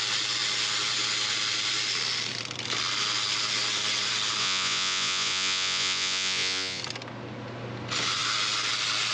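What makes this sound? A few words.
electric ratchet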